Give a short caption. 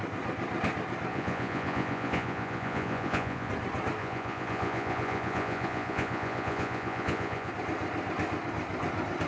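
Horizontal single-cylinder diesel engine of a công nông farm vehicle running steadily as it is driven slowly, with scattered sharp knocks and rattles.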